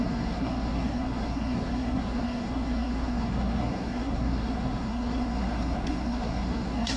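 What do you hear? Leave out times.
Light clinks and clatter from tools and door threshold pieces being handled and set down.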